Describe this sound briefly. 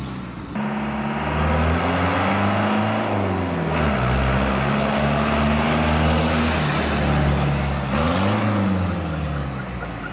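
Cummins diesel-swapped Ford F-150 pickup driving by, its engine note rising and falling several times as it pulls through the gears.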